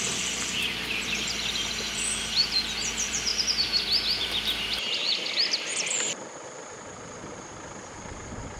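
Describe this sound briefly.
A chorus of wild birds singing and calling.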